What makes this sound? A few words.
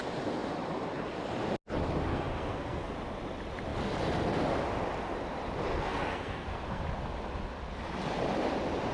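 waves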